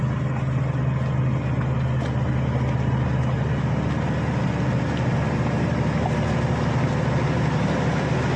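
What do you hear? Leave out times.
Shantui SD16 crawler bulldozer's diesel engine running steadily as it pushes earth.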